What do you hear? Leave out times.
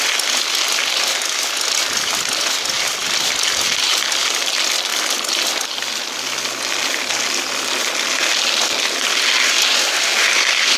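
Mountain bike tyres rolling over a gravel dirt road: a steady crackling hiss of grit under the tyres, with scattered sharp clicks from small stones.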